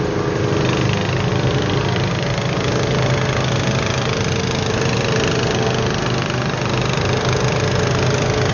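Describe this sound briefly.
Off-road buggy engine running steadily while driving along a dirt trail, heard from on board.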